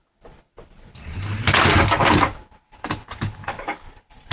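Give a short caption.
LEGO Technic 42010 off-road racer pushed by hand across a wooden desk: its rubber tyres roll on the wood and the plastic parts rattle.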